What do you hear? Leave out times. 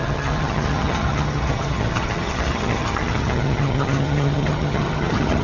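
Toyota Corolla sedan's engine making a loud, rough noise as the car pulls in slowly.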